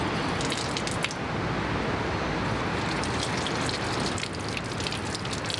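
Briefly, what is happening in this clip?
A steady rushing noise.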